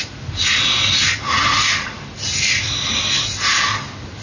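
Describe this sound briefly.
Double-edge safety razor scraping through lathered stubble on the cheek.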